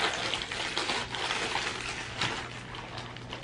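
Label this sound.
foil wrapper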